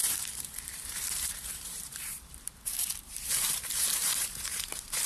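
Dry fallen leaves rustling and crackling in irregular bursts as a hand stirs through the leaf litter on the forest floor.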